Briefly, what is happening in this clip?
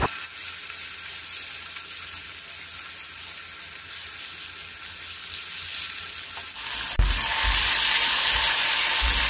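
Kimchi pancake batter frying in oil in a nonstick pan, sizzling.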